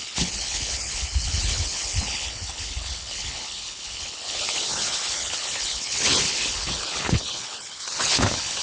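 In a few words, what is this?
hand tool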